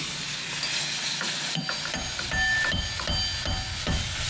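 Metal hand tools clinking and clicking against engine parts: a quick run of sharp metallic clicks with a brief ring, about five a second, starting a little under two seconds in, over a steady hiss.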